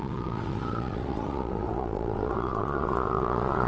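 A truck's engine approaching on the road, its steady hum growing louder throughout.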